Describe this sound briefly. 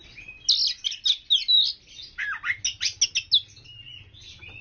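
Oriental magpie-robin singing in short bursts of varied whistles and chattering notes, some sliding upward, with brief pauses between phrases.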